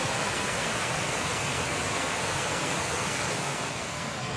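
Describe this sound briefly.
Rushing water of a mountain river tumbling over rocks.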